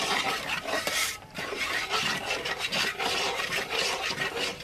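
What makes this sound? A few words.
spatula stirring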